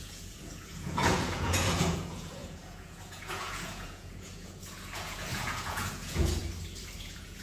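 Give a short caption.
Washing up at a kitchen sink: water running and splashing, in uneven swells.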